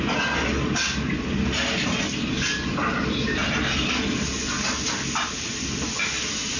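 Busy commercial wok kitchen: a steady low noise from the burners and extraction hood, with metal clatter of woks and utensils in the first half. From about three and a half seconds in, a steady hiss of food sizzling in the woks comes to the fore.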